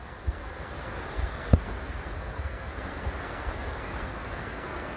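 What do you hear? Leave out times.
Steady rushing of a shallow mountain stream running over stones, with a few sharp knocks.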